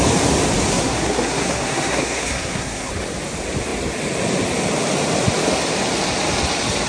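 Ocean surf: small waves breaking and washing up over a pebbly shore, a steady rushing wash.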